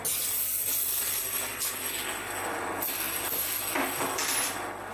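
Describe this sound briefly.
Small metal spinning tops and their starting gear being handled: a run of sharp clicks and light knocks.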